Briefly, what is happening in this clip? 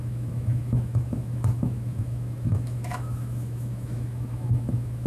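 Close handling noise from hands and tools working on a small loudspeaker: many soft, low taps and clicks in irregular flurries.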